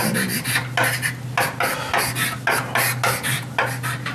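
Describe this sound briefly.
Chalk writing on a blackboard: irregular quick taps and short scratchy strokes as formulae are written out, over a faint low steady hum.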